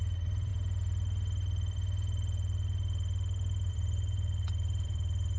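Vehicle engine running with a steady, loud low rumble, heard from on board while driving, with a faint steady high-pitched whine above it.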